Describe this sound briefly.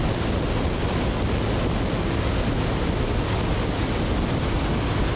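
Heavy wind noise on the microphone from riding a BMW R nineT motorcycle at road speed, with the bike's boxer-twin engine running steadily underneath.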